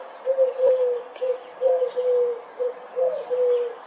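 A dove cooing a repeated three-note phrase: short note, long note, short note, about one phrase every second and a half.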